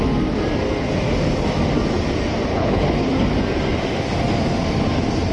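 JR West 683 series electric train pulling into the platform, a steady rumble of wheels and running gear as its cars roll past.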